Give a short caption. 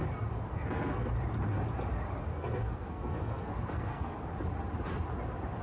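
Tokyu new 5000 series electric commuter train running at speed, heard from inside the driver's cab: a steady rumble of wheels on rail.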